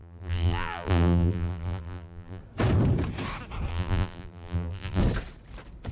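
Blast impacts and debris: a heavy crash about half a second in, another about two and a half seconds in, then a run of thuds, bangs and clattering debris.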